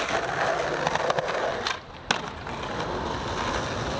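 Skateboard wheels rolling on smooth concrete. About two seconds in comes a click, a brief lull while the board is off the ground, and then a sharp clack as it lands a frontside 180, after which it rolls on.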